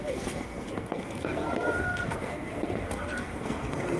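Three sharp knocks about a second apart, the sound of a soft tennis ball striking the court, with faint voices in the background.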